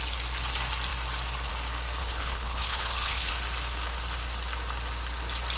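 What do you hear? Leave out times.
Small stuffed pastries deep-frying in very hot fat in a small pan.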